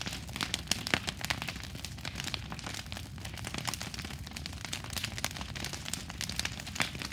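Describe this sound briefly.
Large wood bonfire crackling: a dense, irregular stream of sharp snaps and pops.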